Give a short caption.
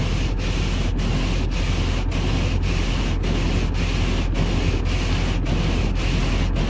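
Windshield wipers scraping back and forth across a frosted windshield.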